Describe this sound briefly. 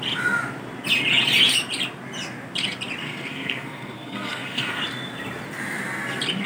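Budgerigars chirping and chattering in many quick, short calls.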